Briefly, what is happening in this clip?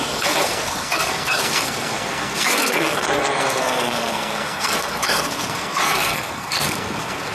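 Traxxas E-Revo 2.0 RC monster truck's electric motor whining up and down in pitch as it speeds up and slows. The truck also makes repeated sharp knocks and thumps.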